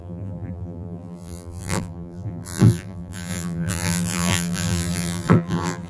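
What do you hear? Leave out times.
A shovel scraping through wet cement mix in a steel wheelbarrow.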